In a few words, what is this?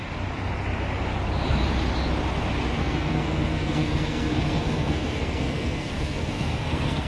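vehicle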